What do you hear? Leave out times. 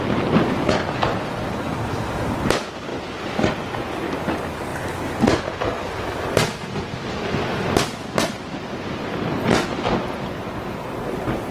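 Aerial fireworks display.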